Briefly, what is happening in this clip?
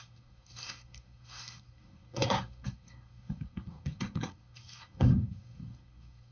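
Hands and a comb rustling and scraping through the hair of a body-wave lace frontal wig, in short brushing strokes with scattered light clicks.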